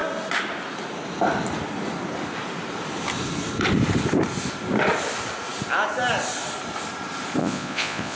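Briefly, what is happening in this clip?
Street clash with tear gas.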